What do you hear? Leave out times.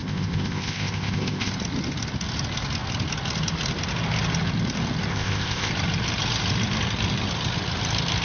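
Wittman Buttercup light airplane's piston engine and propeller running at taxi power, a steady low hum that grows gradually louder.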